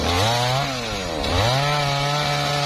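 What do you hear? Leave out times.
Two-stroke chainsaw cutting through a dead, dry teak log: the engine runs at full throttle under load in long stretches and drops back toward idle several times in between as the throttle is released.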